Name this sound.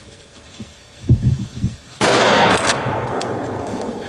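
rifle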